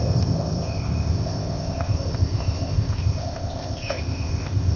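Steady high insect chorus buzzing continuously, over a steady low rumble.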